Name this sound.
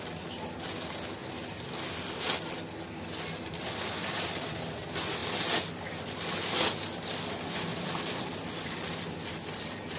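plastic bag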